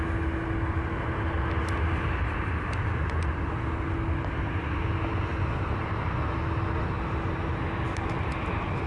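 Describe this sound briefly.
Jet engines of an Airbus A320 airliner on final approach, a steady drone with a constant hum running through it as the aircraft descends toward the runway.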